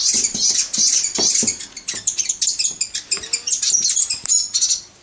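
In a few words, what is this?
fantail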